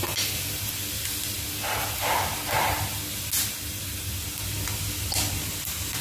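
Cumin seeds frying in hot oil in a non-stick pan: a faint, steady sizzle with a few sharp pops.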